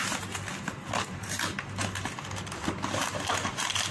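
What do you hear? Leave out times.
Foil spice packet crinkling and rustling as it is handled and snipped open with scissors, with many small scattered clicks and taps.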